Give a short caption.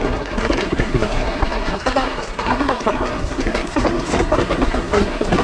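Santa Cruz Bullit electric mountain bike rolling down a dirt trail, its tyres crunching over dirt and leaf litter while the frame and drivetrain rattle with many small knocks, over low wind rumble on the microphone.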